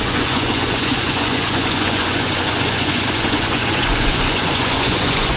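Creek water splashing over a small waterfall, a steady rushing.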